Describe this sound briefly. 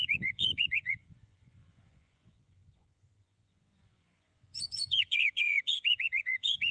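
Orange-headed thrush singing.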